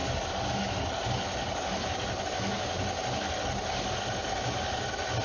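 Electric drum-type drain machine (RIDGID K-45 sink machine) running steadily, spinning its cable down a clogged kitchen sink drain; a steady whine over a low rumble.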